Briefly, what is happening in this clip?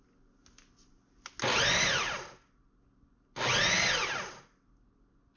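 Ninja food processor chopping raw fish fillets into a paste.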